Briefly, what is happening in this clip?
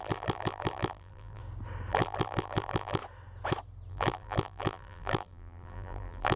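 King Arms Thompson airsoft electric gun (AEG) firing two short rapid full-auto bursts.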